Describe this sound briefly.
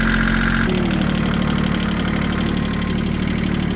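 Compact tractor engine running steadily under the driver.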